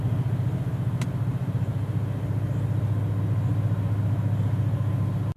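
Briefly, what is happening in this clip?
Steady low rumble of a passing gut ship's diesel engine as the grab-crane gravel carrier runs under way.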